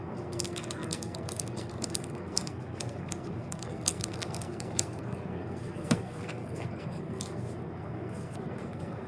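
Small condiment packets of hot sauce and parmesan cheese powder crinkling and tearing as they are opened and shaken over a pizza, a run of light crackles with a few sharper clicks in the middle.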